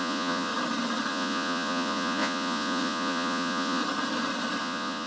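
Enamel kettle heating on a small portable gas stove: a steady hiss of the burner and warming water.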